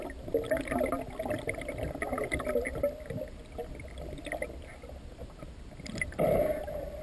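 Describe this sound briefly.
Underwater noise picked up by a camera held below the surface: an uneven, muffled crackling and rumbling of moving water.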